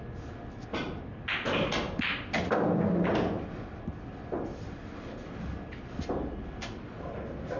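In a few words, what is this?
pool balls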